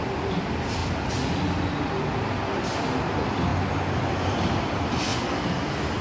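City transit bus running as it approaches, a steady low engine and traffic rumble, with a few short air hisses from its brakes.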